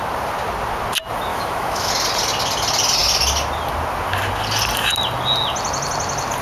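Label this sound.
outdoor ambience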